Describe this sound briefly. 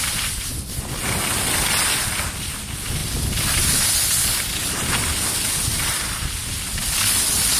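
Wind rushing over the microphone while riding fast down a groomed snow slope.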